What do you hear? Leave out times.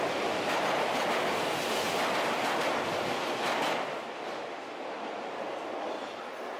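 Tokyu 8500 series electric train pulling out of a station.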